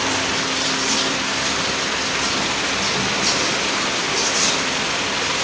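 Rotary drum heat-treatment furnace and its water quench tank running: a steady rushing, water-like hiss, with a faint steady hum in the first half and a few brief sharper hisses.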